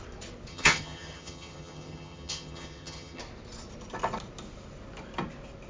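Scattered light clicks and ticks from handling a self-adhesive measuring-tape strip as its backing is peeled off and it is pressed down onto an aluminium router-table fence extrusion, with a sharper click about half a second in.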